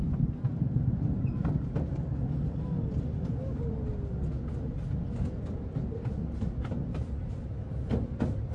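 Ride-on miniature railway train rolling along the track: a steady low rumble of the wheels, with irregular sharp clicks that come more often in the second half.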